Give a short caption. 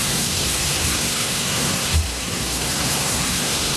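Steady hiss of recording noise with a faint low hum.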